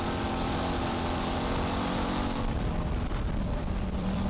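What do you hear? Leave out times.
Dirt-track race car's engine heard from inside the car, loud and steady, its pitch dropping and climbing again several times as it laps the track.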